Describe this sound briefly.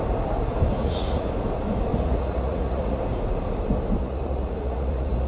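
Passenger train coach rolling slowly along a station platform.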